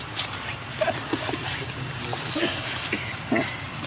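Long-tailed macaques giving a series of short calls, the loudest near the end.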